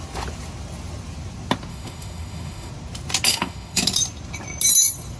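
Small metal parts clinking and knocking as they are handled: a few light clinks about halfway through, then a louder double clink near the end.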